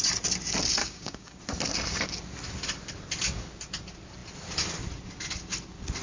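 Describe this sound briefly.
Paper inserts from a Blu-ray/DVD case being handled: faint, irregular rustling.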